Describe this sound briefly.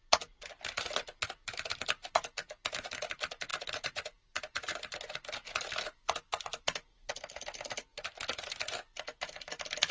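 Rapid typing on a computer keyboard: a dense, continuous run of key clicks, broken by a few short pauses.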